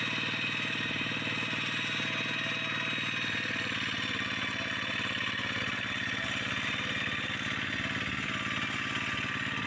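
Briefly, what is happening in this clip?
Hand tractor's single-cylinder diesel engine running steadily while pulling a plow.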